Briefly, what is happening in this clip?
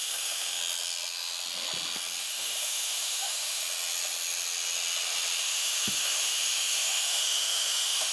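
A few sharp clicks.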